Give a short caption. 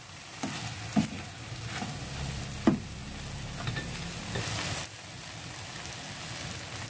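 Cabbage, onion and ham stir-fry sizzling steadily in a frying pan.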